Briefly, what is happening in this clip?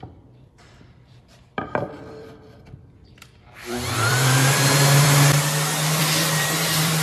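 Light clicks and taps from handling an electric random orbital sander and its sanding disc.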